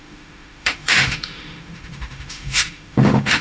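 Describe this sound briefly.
Pencil and eraser working on rough cotton watercolour paper: short, irregular scratching and rubbing strokes.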